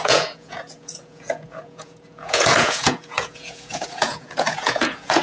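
Cardboard trading-card box being handled and opened by hand: scattered taps, scrapes and rustles of paperboard, loudest about two and a half seconds in and busier near the end as the packs are slid out. A faint steady hum sits underneath.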